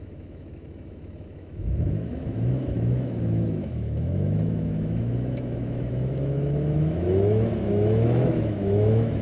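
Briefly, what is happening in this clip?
Mitsubishi Pajero V6 engine heard from a bonnet-mounted camera.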